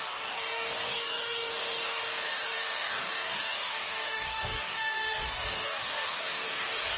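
Handheld electric rotary tool with a small burr grinding a small wooden heart: a steady high whine with a grinding hiss. Near the end it is switched off and its pitch falls as it spins down.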